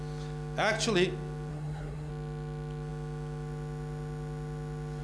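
Steady electrical mains hum, a low constant tone with a ladder of overtones. A brief vocal sound from the presenter about a second in.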